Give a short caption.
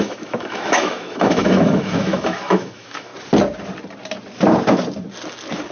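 Cardboard boxes scraping and knocking together as an inner box is pulled out of a larger shipping box and set down: a run of short, irregular scrapes and thuds.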